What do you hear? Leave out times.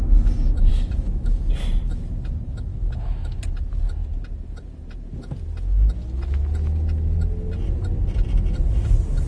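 Low rumble of a car driving, heard from inside the cabin.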